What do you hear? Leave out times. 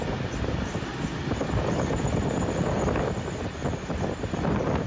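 Heritage passenger train running at speed on the track, heard from an open carriage window: a steady rumble and clatter of steel wheels on the rails.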